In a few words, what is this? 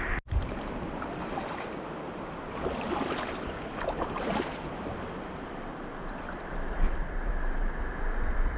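water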